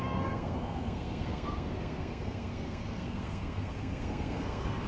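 Steady low rumble of a passenger aircraft's engines at the airport, mixed with wind on the microphone. A brief high beep sounds right at the start.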